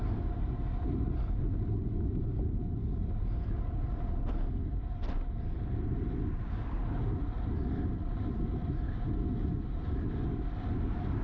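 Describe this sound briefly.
Wind rushing over the microphone of a camera on a road bike ridden hard at race speed, with a steady faint hum from the bike.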